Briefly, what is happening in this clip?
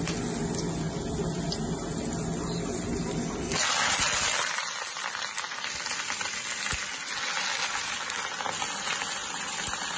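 Hot oil sizzling in a wok around a breaded pork cutlet as it deep-fries.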